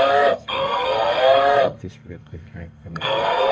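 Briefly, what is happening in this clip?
An animal's long, drawn-out calls: two in quick succession.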